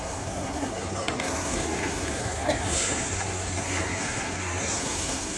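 Eggplant and chili sambal sizzling in oil in a wok over a wood fire, with a metal spatula scraping and knocking against the pan a couple of times as it is stir-fried.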